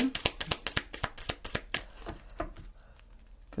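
Tarot deck being shuffled by hand: a quick run of small card clicks and flaps, several a second, thinning out and stopping about three seconds in.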